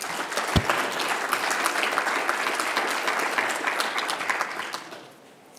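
Audience applauding, a dense patter of clapping that dies away about five seconds in.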